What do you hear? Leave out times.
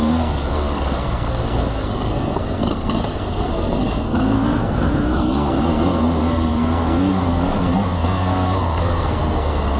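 Dirt bike engine revving up and down again and again as the throttle is opened and closed, with a steady low rumble underneath.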